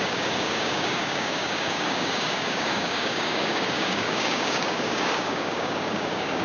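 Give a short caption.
Ocean surf breaking on rocks.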